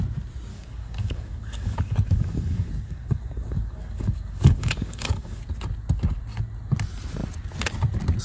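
Irregular knocks and clicks of a plastic HVAC blower motor being pushed and shifted against its plastic housing while it is lined up into place, over a low rumble of handling noise on the phone's microphone.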